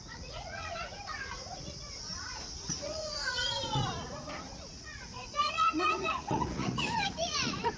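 Young children's excited, high-pitched voices calling out while playing on a playground slide, getting louder in the last two and a half seconds.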